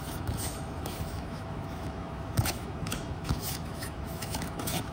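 Basketball trading cards being flipped through by hand, one slid behind another: faint soft clicks and rubbing of card on card, with two sharper snaps about two and a half and three and a half seconds in.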